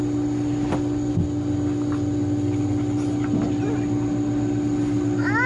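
A steady, machine-like hum of a few fixed low tones, with a soft knock about one and a half seconds in. Near the end a young child's voice starts singing.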